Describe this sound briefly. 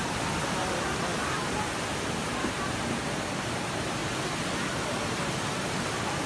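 Muddy floodwater from a breached river embankment rushing fast between houses: a loud, steady rushing of water. Faint voices are heard briefly under it.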